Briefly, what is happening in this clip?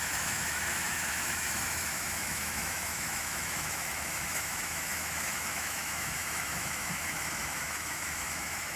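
Kubota DC-108X combine harvester running steadily while harvesting maize.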